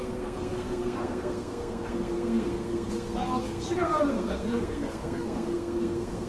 Osaka, Umeda Sky Building B2 level - wind from the elevator
recorded in the basement level of Umeda Sky Building. wind coming from elevator shafts whining in a slit between two sliding doors. many people around waiting in lines for a table in restaurants. level B2 is a food court.